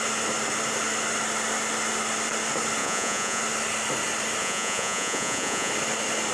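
Hand-held hair dryer running steadily on its low, hot setting: an even rush of blown air over a steady low motor hum.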